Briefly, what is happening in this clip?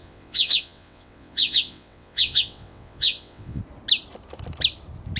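Wood sandpiper calling.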